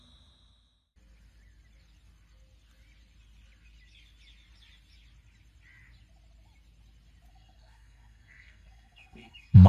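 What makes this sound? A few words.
crickets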